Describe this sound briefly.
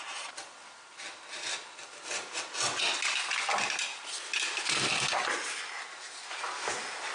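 A utility knife scraping through cardboard and the cut cardboard template being handled.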